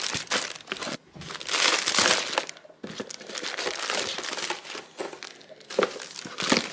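Plastic treat bags and packaging crinkling and rustling as hands rummage through a cardboard box of dog toys and treats. The rustling is busiest about two seconds in.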